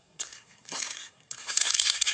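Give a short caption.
Battery-powered Plarail toy locomotives running on plastic track: a steady whirring rattle of small motors and plastic gears, with clicking wheels. It breaks off abruptly a few times.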